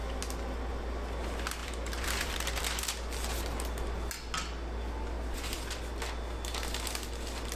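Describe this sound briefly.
A metal spatula scrapes and clacks against a steel flat-top griddle as a rolled egg omelette is turned and shifted, giving a string of sharp clicks and scrapes.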